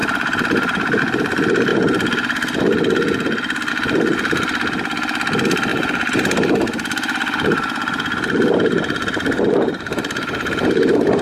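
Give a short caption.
Kubota ZT155 single-cylinder diesel on a two-wheel walking tractor, chugging steadily under load as it hauls a loaded trailer through mud. It gets louder and softer in turns.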